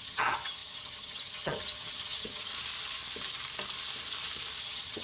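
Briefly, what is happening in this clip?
Sliced onion, ginger and garlic sizzling in hot olive oil while a wooden spoon stirs them, sautéing the aromatics.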